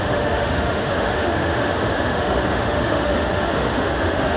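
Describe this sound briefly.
Power looms weaving saree fabric, a steady, dense mechanical clatter.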